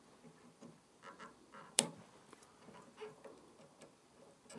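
Cutter snipping off the excess end of a classical guitar string at the headstock: one sharp click about two seconds in, with faint handling clicks and rustles of the string and tool around it.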